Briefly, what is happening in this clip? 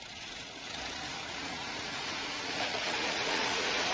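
Farm tractor's diesel engine running under load while its front blade pushes crushed stone, the stones grinding and clattering.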